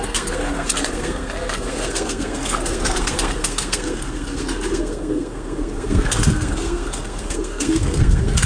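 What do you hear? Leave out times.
Domestic pigeons cooing continually in a wire-mesh loft.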